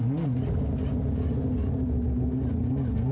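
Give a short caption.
Porsche 911 (997) GT3 rally car's flat-six engine running at a loud, lumpy idle.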